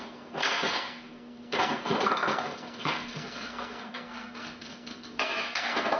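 Dishes and kitchenware clattering and knocking against each other and the cabinet shelf as they are shifted around and lifted out, in several bursts.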